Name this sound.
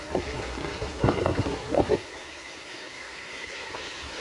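wind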